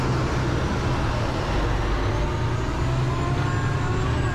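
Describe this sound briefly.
Kenworth T800 dump truck's Cummins X15 diesel engine running steadily as the truck reverses slowly, heard from inside the cab.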